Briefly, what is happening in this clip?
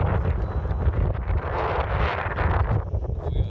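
Strong wind buffeting the microphone.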